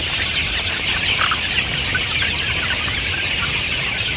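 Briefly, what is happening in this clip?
A large flock of young ayam kampung (native village chickens) peeping and clucking all at once, a dense, busy chatter.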